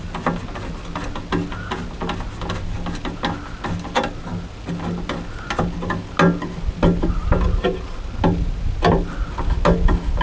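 Screwdriver driving a screw through a 3D-printed plastic bracket into a UTV's roof frame: a string of irregular small clicks and ticks, several a second, over a faint steady hum.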